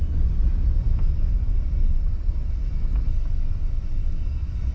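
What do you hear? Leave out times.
Steady low rumble of a pickup truck driving along an unpaved road, heard from inside the cab: road and engine noise.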